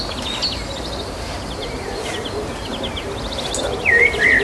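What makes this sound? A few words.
bird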